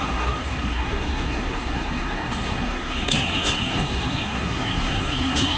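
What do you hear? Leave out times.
Steady low rumble and hiss of background noise.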